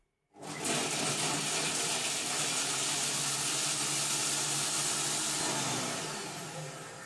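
Silvercrest Monsieur Cuisine Connect kitchen robot running its blade at high speed (set to speed 8 to 10), grinding chunks of pecorino cheese in the steel jar: a loud, steady grinding whir that starts about half a second in and eases off over the last couple of seconds.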